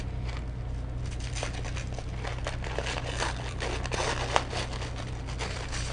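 Paper wrapping crinkling and rustling as it is unrolled and peeled off a hand-rolled spell candle, with a sharper crackle about four seconds in.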